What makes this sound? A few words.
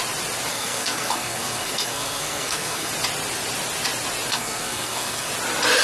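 computer mouse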